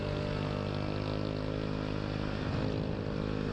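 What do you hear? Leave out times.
A 150cc GY6 scooter's four-stroke engine running under way, heard close up from the rider's seat.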